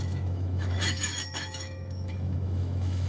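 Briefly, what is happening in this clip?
Steel bolts, nuts and wrench clinking and ringing against a steel plate in several bunches of bright clinks, as a propeller-puller plate is bolted up between the blades of a boat propeller. A steady low hum runs underneath.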